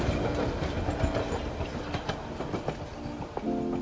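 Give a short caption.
Passenger train running past: a heavy rumble with the wheels clicking over rail joints, slowly fading.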